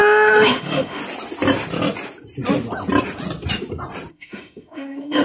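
Newborn piglet squealing while held in a person's hands: one long, loud squeal at the start, then shorter, quieter squeals and grunts.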